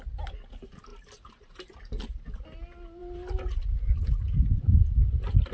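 A goat bleats once, a steady call about a second long, around three seconds in. Light clicks of metal tongs on charcoal come at the start, and a low rumble of wind on the microphone builds in the second half.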